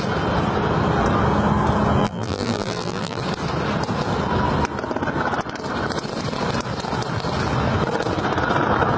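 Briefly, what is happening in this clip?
Fireworks display.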